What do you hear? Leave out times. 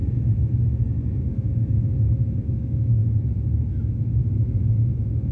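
Boeing 737 jet engines at climb thrust heard from inside the cabin: a loud, steady low rumble with a faint steady whine above it.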